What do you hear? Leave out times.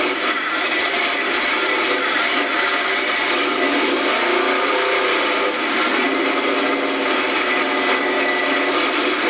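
4x4 mud truck's engine running loud and steady as the truck drives, heard from inside the cab.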